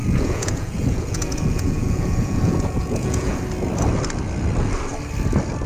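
Wind buffeting a bike-mounted action camera's microphone over the rumble of a mountain bike's knobby tyres rolling on packed dirt, with irregular light rattles and clicks from the bike over the bumps.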